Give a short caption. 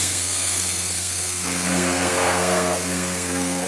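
Pressure washer running steadily, its motor or pump humming under the hiss of the high-pressure water jet striking a rusty steel trunk lid.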